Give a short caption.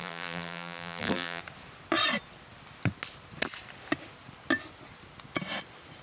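Large knife striking a wooden cutting board while garlic is cut. First come scattered single knocks as the cloves are crushed and cut.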